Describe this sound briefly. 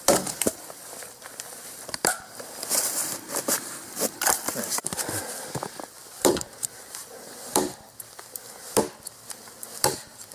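Cold Steel Trail Hawk tomahawk chopping a dead log, its steel head biting into the wood with sharp single hits.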